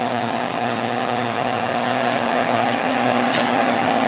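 Steady electric machine hum with a faint high-pitched whine from a powered-up tamp-down label applicator and printer, running idle before a label is printed.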